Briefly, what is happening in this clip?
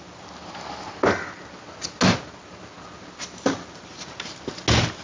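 About five sharp knocks or taps at irregular spacing in a quiet room.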